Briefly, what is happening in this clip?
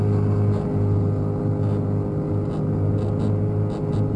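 Small boat's outboard motor running steadily under way at a constant speed, its pitch sagging very slightly.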